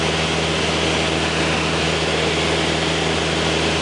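Steady drone of a light high-wing airplane's engine and propeller in level flight, heard inside the cabin, with an even hiss of air over it.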